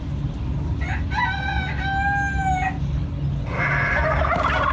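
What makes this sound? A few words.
rooster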